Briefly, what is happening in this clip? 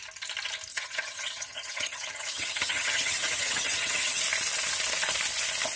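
Curry leaves frying in hot oil in a metal kadai: crackling and spattering that grows steadily louder.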